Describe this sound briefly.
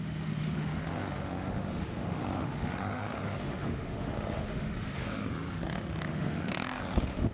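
Sandrail's engine running hard across the dunes, heard from a distance.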